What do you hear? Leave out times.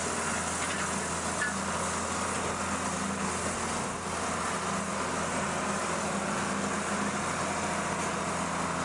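John Deere 8440 tractor's turbocharged six-cylinder diesel running steadily while pulling a disc harrow.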